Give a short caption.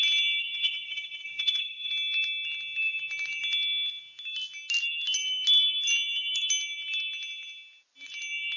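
Wind chimes tinkling.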